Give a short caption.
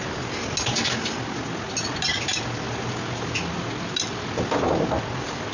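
A metal spoon clinks and taps against glass bowls and a glass dish as chopped jelly is scooped out and spread over a trifle. The clinks come at scattered moments.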